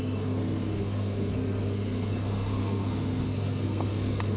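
Steady low background hum with a few faint overtones above it, and a faint tick about four seconds in.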